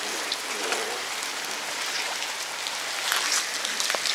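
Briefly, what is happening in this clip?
Steady rain falling: an even hiss with a few scattered sharp ticks of drops.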